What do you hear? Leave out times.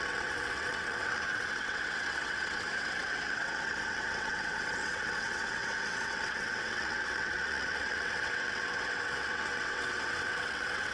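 Racing go-kart running laps at race pace: a steady high-pitched whine with faint rises and falls in pitch.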